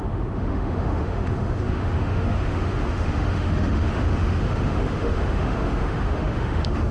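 Steady low rumble of a sightseeing boat under way, with a brief high squeak about six and a half seconds in.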